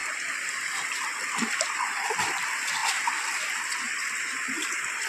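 Water splashing and running off a long mesh fish-trap net as it is lifted and worked along in a shallow river, over a steady rush of flowing water.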